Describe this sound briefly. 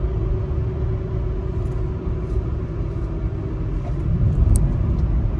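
Car cabin road noise while driving: a steady low rumble of tyres and engine, with a faint hum that wavers up and down in pitch.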